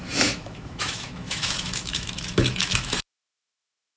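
Gloved hands handling oily boiled potatoes in a bowl and on a foil-lined baking tray: short bursts of rustling and crinkling. The sound cuts off abruptly just after three seconds in.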